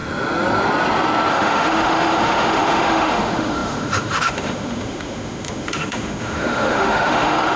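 A small electric motor spins up, runs steadily for about three seconds and winds down, then after a few sharp clicks spins up again.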